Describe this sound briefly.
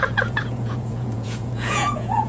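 Hysterical, uncontrollable laughter: high cackling bursts in quick runs, breaking off and starting again.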